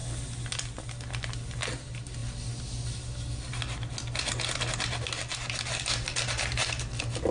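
Plastic powder sachet crinkling as it is handled and squeezed empty over a plastic measuring cup: scattered light crackles, thickening into a dense run of crinkling about halfway through.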